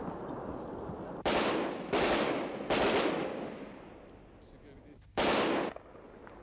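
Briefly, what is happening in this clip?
Battle gunfire.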